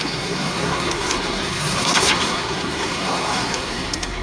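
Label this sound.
copier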